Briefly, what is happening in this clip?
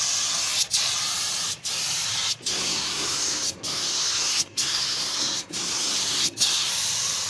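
Gravity-feed air spray gun spraying paint.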